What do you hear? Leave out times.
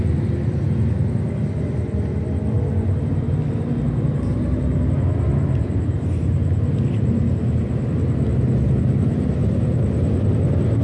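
Low, steady rumble of road traffic.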